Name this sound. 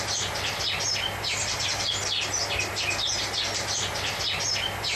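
sparrow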